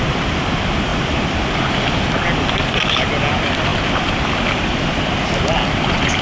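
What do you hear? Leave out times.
Steady wind and river noise on the microphone.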